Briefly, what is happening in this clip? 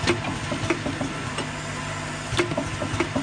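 Eye drop bottle filling and capping machine running.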